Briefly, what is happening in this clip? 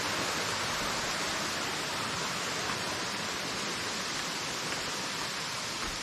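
Waterfall rushing steadily: a constant, even wash of falling water.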